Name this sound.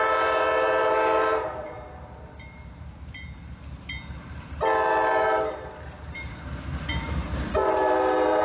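train horn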